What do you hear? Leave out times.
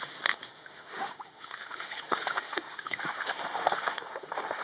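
A French bulldog wading through a shallow muddy creek, water sloshing and splashing around its legs in many quick strokes.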